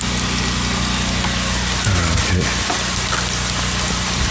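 Light rain pattering steadily, with a few faint clicks as .22 cartridges are pressed into a rifle magazine by hand. A short low murmur of a voice about one and a half seconds in.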